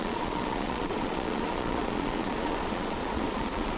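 Steady background hiss and hum, like a fan or room noise, with a faint steady tone and about a dozen faint, short, high ticks scattered through it.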